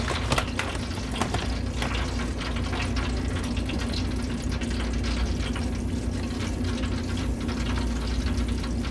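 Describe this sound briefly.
Grits simmering and bubbling in a stainless steel saucepan while a spatula stirs and scrapes through them.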